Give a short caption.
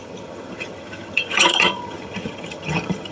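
Metal handling noise from the aluminium heatsink and lens assembly of an LED high bay light being turned over on a bench: clattering knocks.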